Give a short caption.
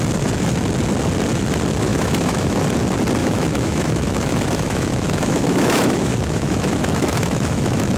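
Steady, loud rush of freefall wind buffeting a helmet-mounted camera's microphone during a skydive.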